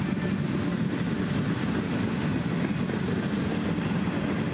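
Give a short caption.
Freight train of covered hopper cars rolling past: steady rumble of steel wheels on the rails, with a few thin steady whining tones over it.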